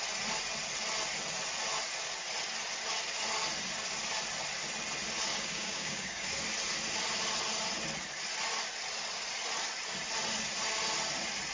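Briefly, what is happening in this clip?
Handheld electric whisk running steadily, its whisk beating cold, firm shea butter in a glass jar.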